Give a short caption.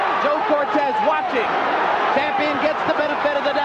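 Boxing arena crowd cheering and yelling during a heavy exchange, many voices overlapping at once.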